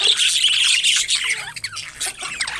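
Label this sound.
budgerigar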